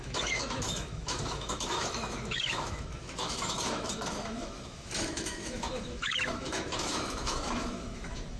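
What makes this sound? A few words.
budgerigar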